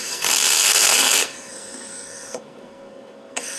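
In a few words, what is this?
angle grinder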